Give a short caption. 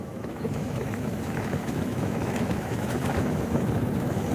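Electric mountain bike rolling down a dirt and gravel trail: a steady rumble of tyres and wind.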